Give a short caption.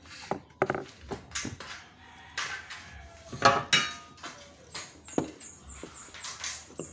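Chickens clucking and a rooster crowing, over clicks and sharp knocks of aluminium sliding-window profiles being handled and fitted.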